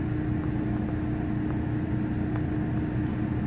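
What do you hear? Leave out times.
Steady machine hum of running room equipment.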